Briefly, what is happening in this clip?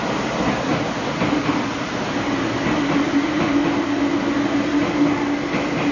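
Red Meitetsu electric train running through an underground station platform, out of service and passing without stopping, its wheels rumbling on the rails.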